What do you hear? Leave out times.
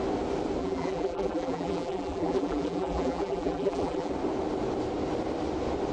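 Fertagus double-deck electric suburban train running at speed, heard from inside the passenger cabin: steady loud rumble of wheels on rail with a constant low hum, while crossing a steel truss bridge.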